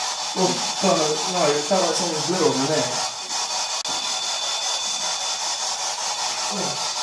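Steady background hiss, with a low, indistinct voice murmuring from about a half to two and a half seconds in.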